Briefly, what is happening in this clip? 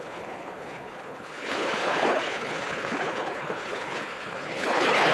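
Ocean waves washing in, fading up from silence.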